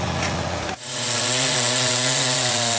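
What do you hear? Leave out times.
Chainsaw cutting a tree at full throttle.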